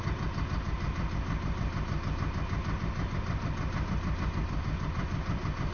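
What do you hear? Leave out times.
A fishing boat's engine running steadily, with a fast even beat and no change in speed throughout.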